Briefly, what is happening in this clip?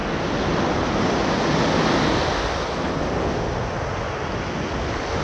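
Small surf breaking and washing up a sand beach.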